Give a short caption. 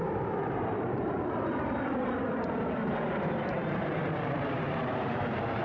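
Airliner passing overhead.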